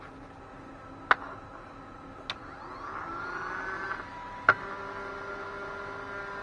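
Small cooling fan from an Eltek Flatpack power supply running on the bench during fan balancing: a steady whine that rises in pitch as it spins up about two and a half seconds in, then changes to a different steady tone about four and a half seconds in. Three sharp clicks, about one, two and a half and four and a half seconds in, are the loudest sounds.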